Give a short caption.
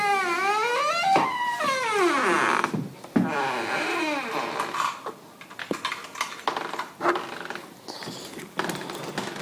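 Dog whining with excitement at the door.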